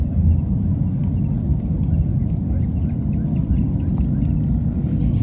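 Outdoor ambience: a steady low rumble with a thin, steady high whine above it and faint, short high chirps scattered through.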